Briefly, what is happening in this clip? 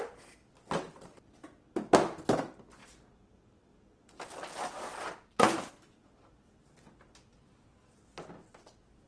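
Monitor packing material being handled by hand: several short noisy bursts of wrapping being pulled and moved.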